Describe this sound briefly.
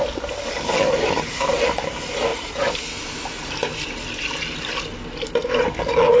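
Spiced masala frying in oil in a steel pot while a wooden spatula stirs and scrapes it against the pot.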